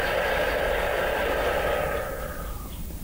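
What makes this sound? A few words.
breath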